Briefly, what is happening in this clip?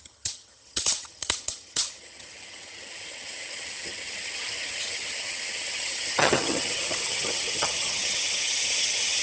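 Firework ground fountain (Geisha Melt Down) starting with a quick run of sharp crackles.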